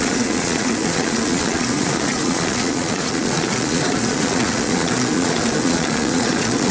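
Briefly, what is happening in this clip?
Heidelberg Printmaster PM 46-2 sheetfed offset press running: a steady, fast mechanical whirr and hiss over a constant low hum.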